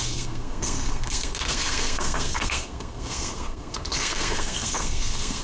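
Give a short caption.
Glossy magazine pages being turned and smoothed flat by hand: several soft paper rustles and slides.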